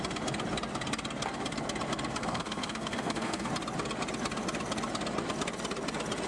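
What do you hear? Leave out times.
Antique Minneapolis Threshing Machine Co. tractor's engine running with a rapid, even clatter.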